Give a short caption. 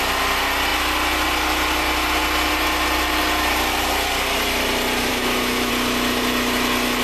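Machinery running steadily with a constant motor hum.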